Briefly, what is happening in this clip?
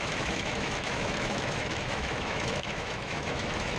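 Heavy rain drumming on a truck cab's windscreen and roof while the truck drives on a wet road, with engine and tyre noise underneath.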